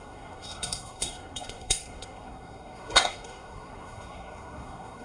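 Bowls and chopsticks being set out on a dining table: a few light clicks and taps, then a louder ringing clink a little after two and a half seconds in.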